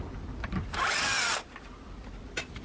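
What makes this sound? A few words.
power screwdriver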